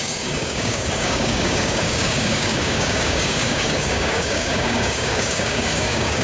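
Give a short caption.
Loaded coal hopper cars rolling past close by: a steady loud rumble and clatter of steel wheels over the rail.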